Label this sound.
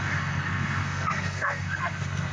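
dog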